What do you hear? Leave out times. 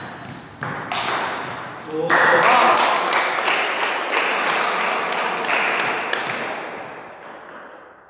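Table tennis ball clicking off bats and the table in quick rallies, with voices in the hall. The sound comes in two stretches.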